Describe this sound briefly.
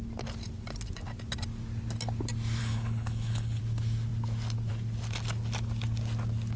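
A thin metal rod poked into a small cavity in rock, scraping and clicking against the stone and the loose grit inside.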